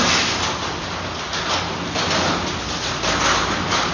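Wax cappings being scraped off a honeycomb frame with a plastic uncapping scratcher: irregular scratching.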